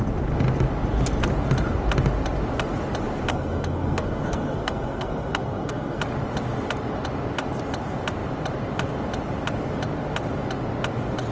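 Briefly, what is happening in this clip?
Road and engine noise inside a Jeep's cabin while driving, easing off as the vehicle slows to a stop at a traffic light.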